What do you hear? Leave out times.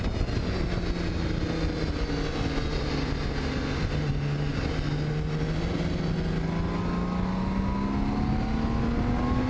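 Motorcycle engine running at road speed under heavy wind rush, its pitch rising and falling with the throttle.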